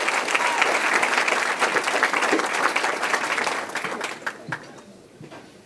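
Audience applauding, the clapping dying away about three and a half seconds in to a few last scattered claps.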